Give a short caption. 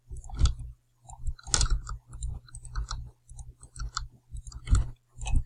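Irregular clicks and taps of a computer mouse and keyboard, over a steady low hum.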